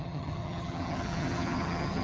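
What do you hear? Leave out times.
Class 66 diesel-electric locomotive, its two-stroke V12 engine running as it hauls a container freight train, getting steadily louder as it approaches and passes close by, with the wagons rumbling behind.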